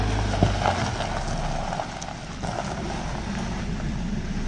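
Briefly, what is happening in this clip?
Jeep Wrangler's engine running as the vehicle drives off, a steady low sound with wind noise on the microphone.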